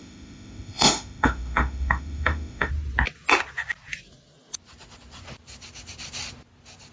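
Small clicks of makeup being handled, most likely a lip gloss tube and its applicator wand. There is one sharp click, then a quick run of about seven even clicks, another sharp click, and then faint ticks and light brushing.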